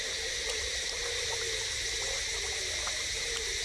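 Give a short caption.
Forest ambience: a steady high-pitched insect drone, with scattered bird chirps and a wavering lower call that comes and goes.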